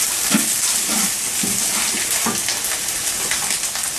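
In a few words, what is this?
frying rice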